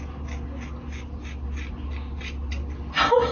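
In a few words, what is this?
scissors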